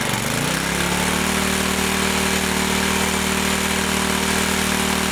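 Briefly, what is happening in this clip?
Simonize pressure washer's 6 hp Mitsubishi engine running under the pump's load, its pitch sagging while the spray gun is triggered and climbing back when it is released.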